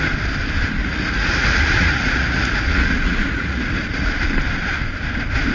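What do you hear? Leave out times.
Wind buffeting the microphone of a skier's action camera during a downhill run, with the steady hiss and scrape of skis sliding over packed snow; the level swells unevenly as speed and turns change.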